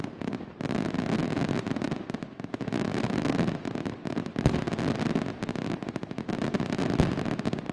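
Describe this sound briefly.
Fireworks display.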